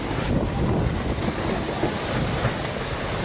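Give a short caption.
Strong gusty storm wind blowing hard across the microphone, a steady rushing noise that swells in gusts.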